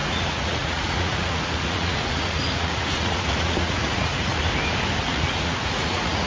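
Steady outdoor background noise, a rustling hiss, with a few faint, short bird chirps.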